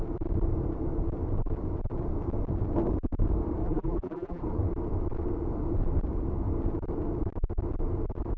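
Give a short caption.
Passenger train running along the line, heard at an open window of a third-class carriage: a loud, steady rumble of wheels on rails with rushing wind and a few scattered clicks.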